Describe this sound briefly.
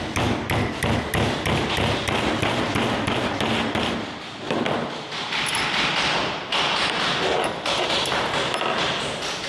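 Hammer striking a 3 mm spring-steel rod.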